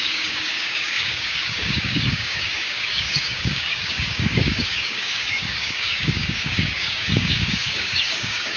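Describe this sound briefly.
Wind over open water: a steady hiss, with irregular low gusts buffeting the microphone.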